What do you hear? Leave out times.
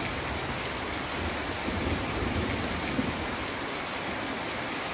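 Heavy rain falling steadily, with several low rumbles of thunder.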